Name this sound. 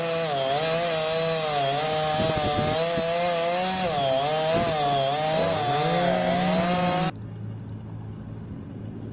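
chainsaw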